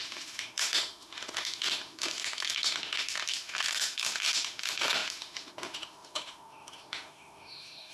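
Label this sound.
plastic packaging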